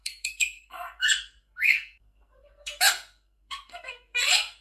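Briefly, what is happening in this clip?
Blue monk parakeet (Quaker parrot) talking in a high, squeaky mimicked voice, saying phrases such as "you are so cute" and "how are you" as a run of short bursts.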